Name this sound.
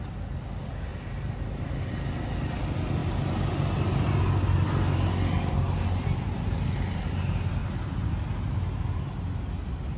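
motor vehicle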